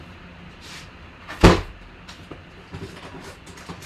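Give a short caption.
Objects being moved and knocked about while someone rummages for an item.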